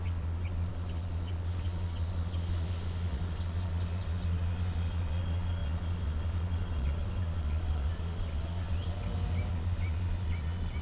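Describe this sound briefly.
CSX diesel-electric freight locomotive drifting slowly toward the listener.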